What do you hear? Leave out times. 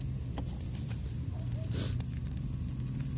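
Cooking fire crackling.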